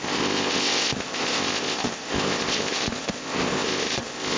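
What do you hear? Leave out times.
Fireworks display: aerial shells bursting overhead, a string of sharp bangs in quick, irregular succession.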